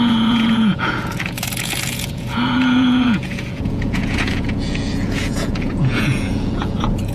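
Crisp, flaky chocolate-topped pastry crackling and crunching as it is handled and bitten, with its paper bag rustling. Two long hums are heard in the first few seconds.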